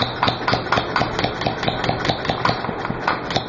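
Small two-stroke weed-eater engine converted to run on compressed air, running with a sharp puff of air at each beat as the reed-switch-triggered solenoid valve admits air. The beats come about four a second and quicken slightly.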